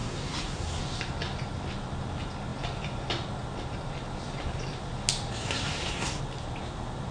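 Small soft clicks of chewing with the mouth closed, then a plastic iced-drink cup with a straw picked up off the table, giving a few sharper plastic clicks and a brief rustle about five to six seconds in.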